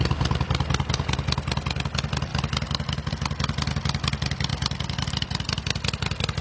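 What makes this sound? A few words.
motorcycle engine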